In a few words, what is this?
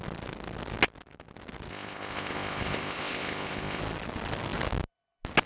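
airplane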